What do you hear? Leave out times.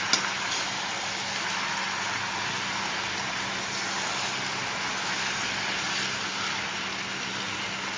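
Raw chicken pieces sizzling in hot oil with onions and tomatoes in a kadai, a steady hiss, with a steady low hum underneath.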